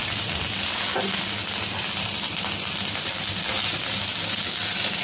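Whole spices, onion and curry leaves sizzling in a little oil in a nonstick pan while a silicone spatula stirs and scrapes them, the spices roasting (bhuna) before the spinach goes in.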